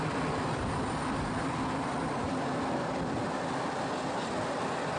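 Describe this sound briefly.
Diesel railcar heard from inside the passenger car as it pulls away and gathers speed: steady engine and wheel-on-rail running noise.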